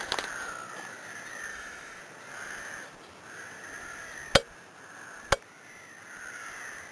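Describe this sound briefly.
Crows cawing steadily in the trees, their calls overlapping without a break.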